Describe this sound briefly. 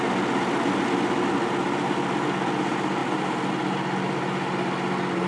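Narrow-gauge diesel locomotive's engine running steadily as it moves slowly away with its coaches, the sound fading gently with distance.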